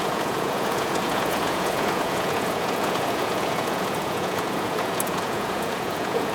Soundscapes > Other
A short recording of a rain shower from a semi open window in my flat.